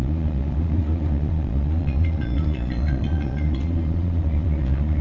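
Steady low rumble of a high-speed EMU passenger train running, heard from inside the carriage, with a scatter of faint short high tones from about two to four seconds in.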